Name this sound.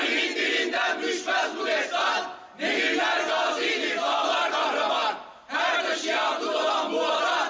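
group recitation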